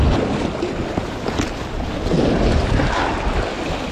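Sea surf washing against shore rocks, with wind buffeting the microphone that dies down just after the start. A sharp click about one and a half seconds in.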